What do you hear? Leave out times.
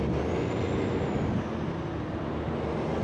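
Amtrak Surfliner bilevel passenger cars rolling past, a steady rumble of wheels on the rails.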